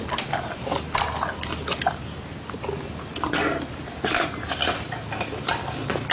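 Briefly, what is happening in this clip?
Gorilla chewing an apple: a string of irregular wet smacks and crunching clicks.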